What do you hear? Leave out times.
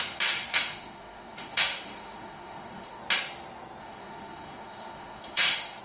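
Electrical tape being pulled off the roll and wrapped around a wire splice by hand: about a dozen short, sharp rips.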